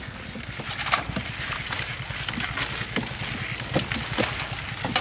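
A net fish trap being handled and shaken out in a wooden boat: irregular wet knocks and clicks of the trap's frame and netting against the boat's planks, with rustling of the net. The sharpest knocks come about four seconds in and again near the end.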